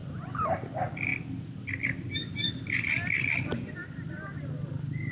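Frogs calling from the reeds of a marsh river, mixed with distant voices from kayakers out on the water, over a steady low hum. The calls come in short, irregular bursts and are loudest about three seconds in.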